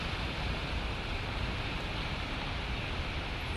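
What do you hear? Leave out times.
Steady rushing noise of floodwater moving across a flooded street and pavement, with wind rumbling on the microphone.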